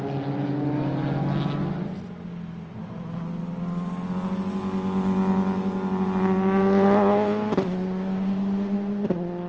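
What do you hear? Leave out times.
Mercedes-Benz CLK AMG DTM race car's naturally aspirated 4.0-litre AMG V8 at racing speed, revving up and falling back in pitch through gear changes.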